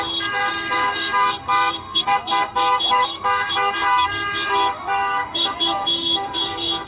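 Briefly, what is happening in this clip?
Car and truck horns honking in a slow vehicle parade, several held and tooted horns overlapping.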